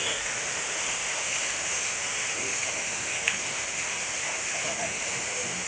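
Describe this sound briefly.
Water pouring from a garden fountain and splashing steadily into a pond, with faint voices in the background.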